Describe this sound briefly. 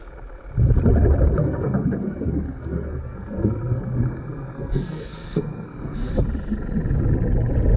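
Scuba diver breathing on a regulator underwater, heard through the camera housing.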